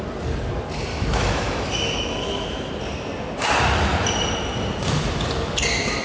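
Badminton rally: a shuttlecock struck back and forth by rackets, about four sharp hits, with short squeaks of sports shoes on the court floor between them.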